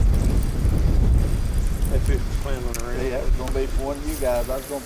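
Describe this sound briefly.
Indistinct voices talking over a low rumble.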